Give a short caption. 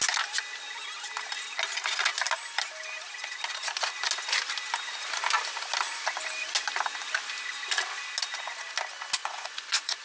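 A run of sharp clicks and knocks from a pneumatic brad nailer and plywood being assembled on a workbench.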